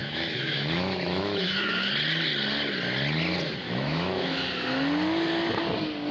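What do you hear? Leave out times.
Porsche being drifted on wet tarmac: the engine revs rise and fall over and over as the throttle is worked, over a loud hiss of sliding tyres.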